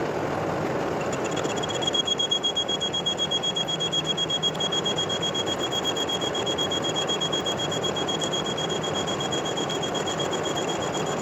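Metal lathe turning while a cutting tool faces a gear blank. About a second in, a high-pitched steady squeal starts from the cut and holds, pulsing quickly at first.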